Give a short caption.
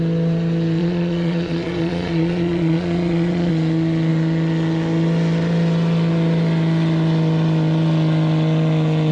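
Diesel pickup trucks at full revs dragging a pulling sled. A farther truck's engine pitch rises and falls.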